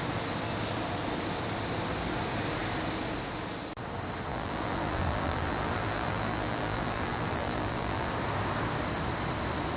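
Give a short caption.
Late-summer evening insect chorus.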